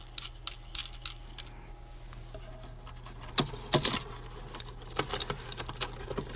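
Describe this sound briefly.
Scattered clicks, scrapes and rattles of hands test-fitting small plastic power outlets into drilled holes in a wooden cabinet, with a few sharper clicks, over a low steady hum.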